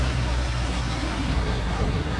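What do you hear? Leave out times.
4x4 vehicle's engine running under load as it drives up a rocky riverbed, under a steady rushing noise.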